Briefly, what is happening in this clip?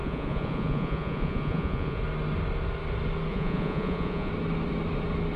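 Yamaha Tracer 900 GT's inline three-cylinder engine at a steady road cruise through a Yoshimura R-77S exhaust, its note slowly rising in pitch as the bike gathers speed. Heavy wind rushes over the microphone.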